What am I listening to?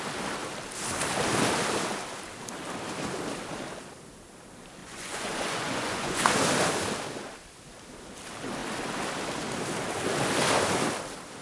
Soundscapes > Nature
Sea waves - Beach
Sea waves crashing on the shore. Recorded with a Zoom H1essential
shore, coast, beach, waves, sea, ocean, seaside